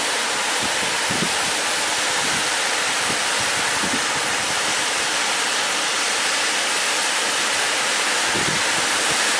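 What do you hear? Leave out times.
Steady rush of sea surf breaking on the beach, with wind buffeting the microphone in short low rumbles.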